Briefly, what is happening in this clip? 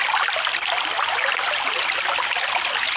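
Small, shallow creek trickling faintly over stones, a soft steady water hiss with many tiny ticks.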